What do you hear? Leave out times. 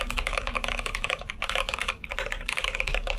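Steady, fast typing on an Idobao ID80 mechanical keyboard with lubed Kiwi tactile switches, HK Gaming keycaps and Durock stabilizers, without plate foam.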